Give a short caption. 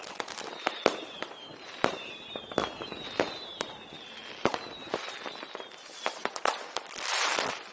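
Fireworks and firecrackers going off: a dense, irregular run of sharp bangs and crackles.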